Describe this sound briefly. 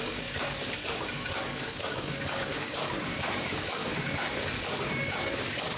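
YFM-2NCA automatic nylon zipper slider mounting machine running on test.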